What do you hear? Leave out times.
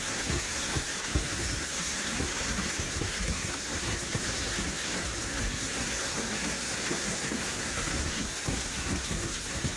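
Heavy hailstorm: hail and rain pelting down hard, with a constant loud rush and uneven low thuds throughout.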